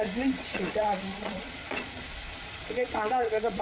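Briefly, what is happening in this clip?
Chopped onions sizzling in an aluminium kadhai while a metal spoon stirs them, scraping along the pan and clinking sharply against its side several times.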